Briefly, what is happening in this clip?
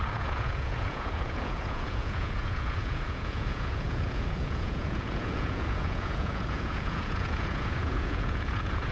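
Wind rushing over the camera microphone and skis sliding over the snow during a downhill run.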